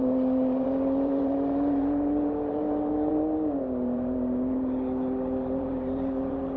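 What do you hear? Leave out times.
A Mercedes-Benz V-Class van with a swapped 4.0-litre V8 biturbo AMG engine and a Porsche 911 launching side by side from a standing drag-race start.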